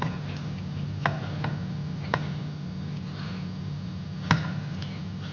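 Light clicks and clinks of kitchen utensils: about six separate taps, the loudest about four seconds in, over a steady low hum.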